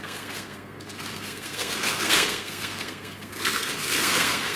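Plastic shopping bag rustling and crinkling as a string of Christmas lights is pushed into it, in irregular bursts, loudest about two seconds in and again near the end.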